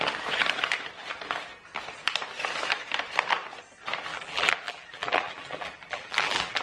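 Brown kraft paper crinkling and rustling in repeated bursts as hands fold it and press it flat around a parcel.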